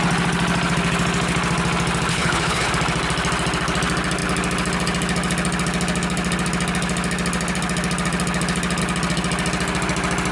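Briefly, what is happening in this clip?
Tecumseh OHV 17.5 HP big-bore single-cylinder engine idling steadily through its custom exhaust with a deep cackle, still cold shortly after a cold start.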